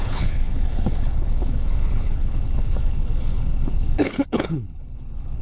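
Car engine and road rumble heard from inside the cabin, steady and low. About four seconds in the rumble drops away and two sharp cough-like bursts follow in quick succession.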